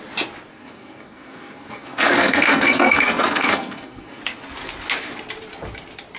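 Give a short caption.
Metal hand tools clinking and clattering: pliers and wrenches being handled and set against a tap's metal wall fitting.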